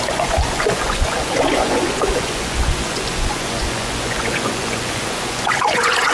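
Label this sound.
canoe paddle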